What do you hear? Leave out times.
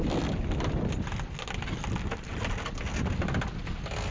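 Wind buffeting a phone's microphone in a steady low rumble, with a few sharp clicks or knocks.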